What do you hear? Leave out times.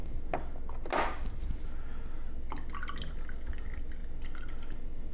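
A few sharp clicks and taps.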